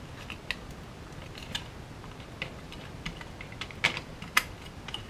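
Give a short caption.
Irregular small clicks and taps of a scalpel blade being run along the glued joints of a plastic model wagon body, breaking the glue, while the plastic parts are handled.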